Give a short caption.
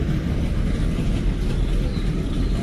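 Steady low rumble of city street noise, like traffic, with no clear voices or single events standing out.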